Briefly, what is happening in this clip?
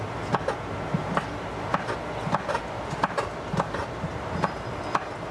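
Knife chopping fresh scallion on a cutting board.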